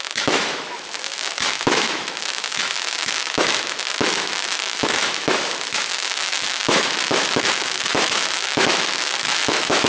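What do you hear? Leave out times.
Fireworks display.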